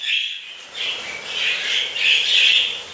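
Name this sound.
budgie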